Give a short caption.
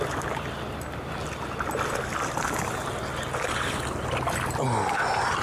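Hooked speckled trout splashing and thrashing as it is brought to the boat.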